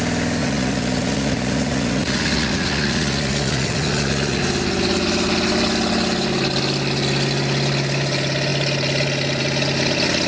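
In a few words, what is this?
boat engine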